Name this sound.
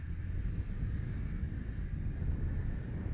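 wind noise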